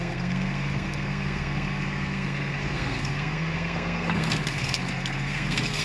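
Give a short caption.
Escorts Digmax backhoe loader's diesel engine running, its pitch rising and falling as the hydraulics work, while the backhoe bucket drags and crushes dry brush and branches with crackling and occasional sharp snaps.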